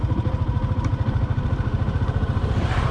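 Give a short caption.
Motorbike engine running steadily as it is ridden along a rough, unpaved lane.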